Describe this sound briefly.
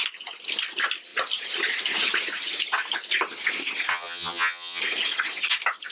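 A bucket of ice water pours over a man's head and splashes onto him and the table, with many sharp splashes and clatters, running on as the water drains off.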